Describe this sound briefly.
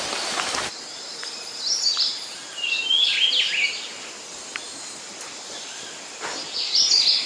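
Several wild birds calling in the tree canopy.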